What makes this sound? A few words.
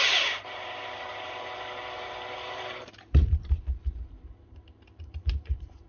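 cordless drill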